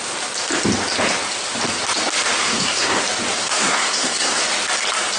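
Flipped eggs frying in bacon grease in an electric skillet: a steady sizzle dotted with sharp pops and crackles of the hot fat.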